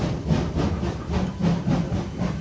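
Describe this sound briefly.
Steam locomotive working hard under load.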